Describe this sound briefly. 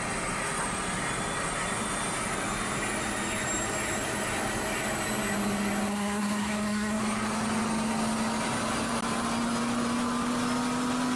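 Helicopter spooling up.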